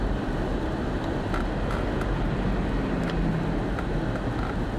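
Steady low rumble of a car driving on a snow-covered highway in a blizzard, heard from inside the cabin: road and wind noise, with a few faint ticks.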